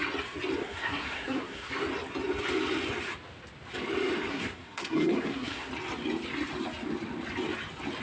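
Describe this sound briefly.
Milk squirting from a cow's teats into a metal bucket during hand milking, in quick rhythmic squirts.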